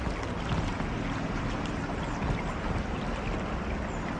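Steady rushing of a river running high, with wind rumbling on the microphone.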